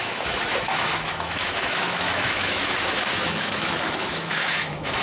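Plastic rustling and crinkling as strips of sealed drill bags are handled and laid out flat, with a louder rustle near the end.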